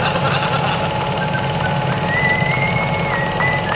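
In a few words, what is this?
drone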